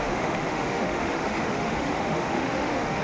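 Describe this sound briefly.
Steady rushing of a fast, rocky mountain river flowing past.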